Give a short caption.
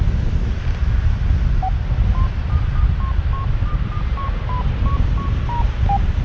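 Wind rushing over the microphone in flight under a paraglider, with a variometer beeping its climb tone: a string of short beeps that rise and fall in pitch as the lift changes, pausing now and then.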